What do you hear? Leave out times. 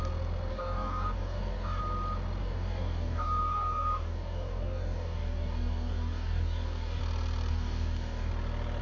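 Diesel engine running steadily under a Cat 303.5 mini excavator at work, a deep rumble with a whine that shifts slightly in pitch.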